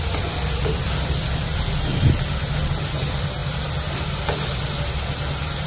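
Onion and tomato masala frying with a steady sizzle in a non-stick pan while a spatula stirs it, with a few soft scrapes of the spatula on the pan.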